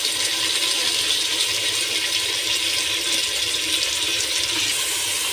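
Raw mutton sizzling in hot oil in an aluminium pressure cooker: a steady hiss.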